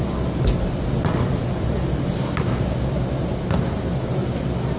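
Basketball bouncing on a concrete court: four sharp thuds at uneven intervals, the loudest a little over a second in, over a steady low background hum.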